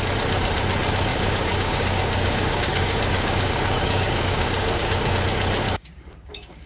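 Antique car engine idling steadily, then cutting off suddenly about five and a half seconds in.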